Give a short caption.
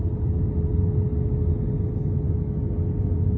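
Airliner cabin noise in flight: a steady low roar of engines and airflow.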